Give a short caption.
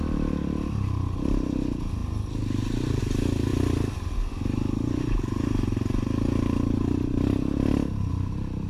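Enduro dirt bike engine running along a trail, its level shifting as it goes.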